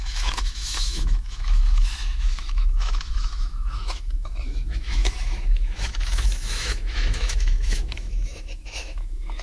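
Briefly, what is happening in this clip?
Cardboard box of alcohol prep pads being handled and opened close to the microphone: irregular crinkling, scraping and rustling with many sharp little clicks and taps. A steady low hum runs underneath.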